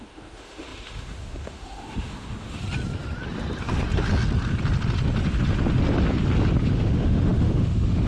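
Wind buffeting the camera's microphone on a mountain bike descending a dirt trail, with the tyres and bike rattling over rough ground. It grows much louder about three and a half seconds in as the bike picks up speed.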